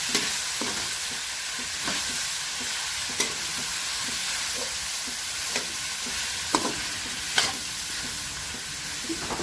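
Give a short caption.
Shredded cabbage, carrots and meat sizzling in a hot metal wok while being stir-fried, with a metal spatula scraping the pan and knocking against it in several sharp clicks.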